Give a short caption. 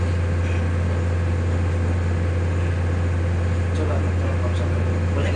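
A small oil tanker's diesel engine running steadily, a deep, even drone with a fainter higher hum over it, as heard on deck while the ship is under way. Faint voices come through now and then.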